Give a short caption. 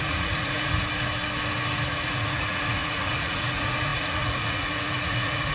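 CNC router spindle running at high speed, its bit carving a wooden cylinder turned on the rotary axis: a steady, high whine with several held tones over an even cutting noise.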